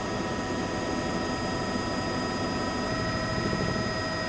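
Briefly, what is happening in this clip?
Helicopter engine and rotor noise, a steady drone with a constant turbine whine over it.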